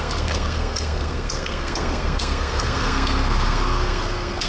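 Clear plastic bags of jelly sweets being handled, crinkling with a scatter of irregular sharp clicks over a low steady hum.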